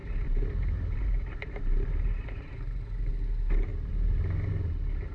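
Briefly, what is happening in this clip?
ATV engine running as the machine climbs a rough, muddy trail, its level rising and falling with the throttle, with frequent rattles and knocks from the machine jolting over roots and ruts.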